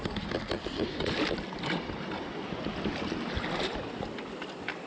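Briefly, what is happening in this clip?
Irregular splashes and knocks over a steady rush of moving water, with wind on the microphone.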